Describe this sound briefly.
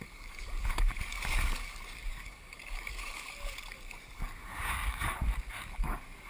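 Pool water sloshing and splashing close to a camera held at the waterline, in irregular bursts.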